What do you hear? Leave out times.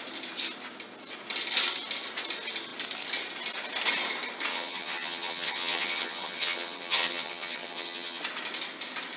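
Metal wire shopping cart rattling and clattering as it is handled and pushed along.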